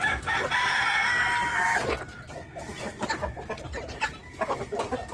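A rooster crows once, about half a second in, the crow held for about a second and a half. Hens cluck around it, with short rustles and rattles as leafy branches are pushed into the wire cages.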